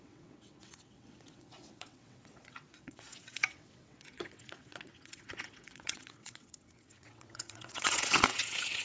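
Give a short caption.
Close-miked chewing and crunching of crispy, heavily breaded spicy fried chicken: dense crackly bites and chews.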